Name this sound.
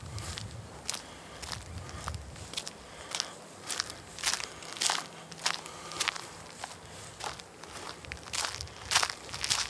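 footsteps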